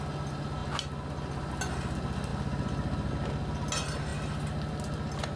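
A steady low machine hum with a fast pulse, and over it a few sharp clinks and scrapes of a steel spoon against an iron tawa as fried eggplant slices are lifted off.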